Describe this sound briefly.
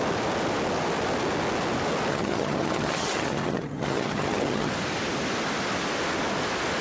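Propeller aircraft's engine droning in the cabin.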